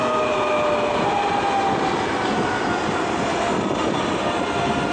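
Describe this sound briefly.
Double-deck electric passenger train running past close by: the rumble of its wheels on the rails, growing louder as it comes in, and a whine of several tones that glide slowly down in pitch.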